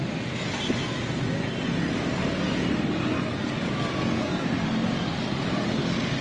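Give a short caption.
Street ambience: steady road traffic of motorcycles, cars and buses, with people's voices in the background.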